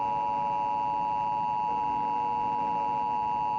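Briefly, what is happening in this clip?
Emergency Alert System attention signal: a loud, steady dual-tone beep, two close notes (853 and 960 Hz) sounding together, starting abruptly and holding without a break. It is the alert tone that precedes an emergency broadcast message.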